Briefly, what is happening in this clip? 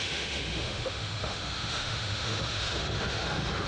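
Scuffs, scrapes and knocks of cavers crawling over rock through tight squeezes.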